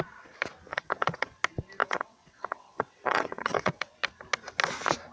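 Handling noise: irregular clicks, taps and short rustles as the camera is moved about and fumbled with.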